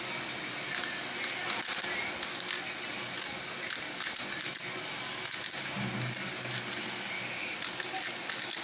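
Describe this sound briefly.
A plastic 3x3 Rubik's Cube being turned by hand: its layers click as they turn, in quick irregular clusters with short pauses between them.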